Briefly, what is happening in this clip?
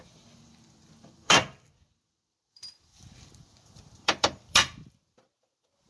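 Sharp knocks and clatter of tools and fuel-tank strap hardware under the car as the tank straps are unbolted.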